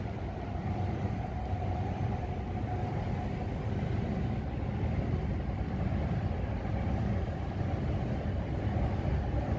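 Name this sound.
traffic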